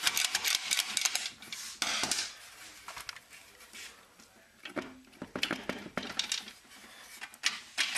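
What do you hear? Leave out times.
Metal clutch and gear-train parts of a 6R80 automatic transmission clicking and rattling as the assembly is turned by hand and pressed down into the case to seat.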